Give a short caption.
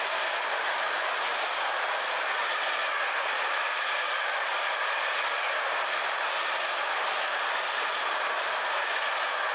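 Green Cargo Rd2 electric locomotive approaching with a steady multi-tone hum.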